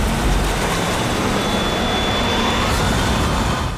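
Toyota Innova MPV driving past on a paved road, with steady engine and tyre noise that cuts off suddenly at the end.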